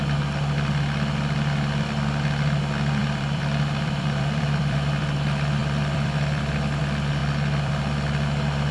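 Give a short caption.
Single-engine light airplane's piston engine and propeller heard from inside the cabin in cruise flight: a steady, unchanging drone with a strong low hum.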